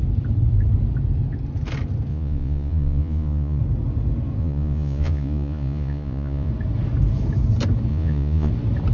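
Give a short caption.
Car cabin noise while driving: a steady low rumble of engine and road.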